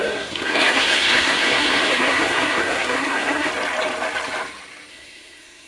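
A 1980s American Standard Instanto toilet flushed by its exposed flushometer valve. A sudden gush comes as the valve opens, then about four seconds of loud, steady rushing water, which drops away to a quiet trickle as the valve shuts near the end.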